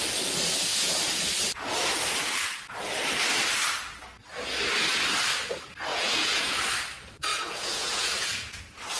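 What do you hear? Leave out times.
Rug-washing sounds: a steady hiss of spray on a wet shaggy rug.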